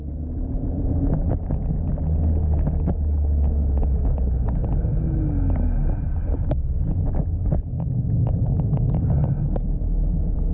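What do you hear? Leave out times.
Segway Ninebot Max G30LP electric scooter being ridden: a steady rumble with a pitched hum that slides down and back up several times, and scattered small knocks.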